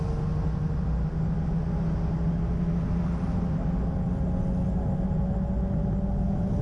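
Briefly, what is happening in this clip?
Steady wind and road rumble on a camera riding along a street.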